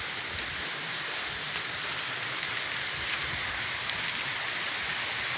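Steady outdoor hiss with a few faint scattered clicks.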